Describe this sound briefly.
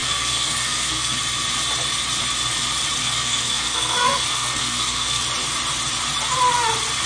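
Tap water running steadily into a sink, an even hiss with no break.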